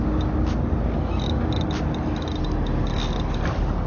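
Penn Fierce III 6000 spinning reel being cranked as a hooked snook is reeled in, giving irregular mechanical clicks and an on-and-off thin high whine over a steady low rumble.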